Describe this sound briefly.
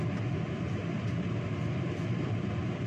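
Steady rushing machine noise in a kitchen, with a few light knocks from work at the counter.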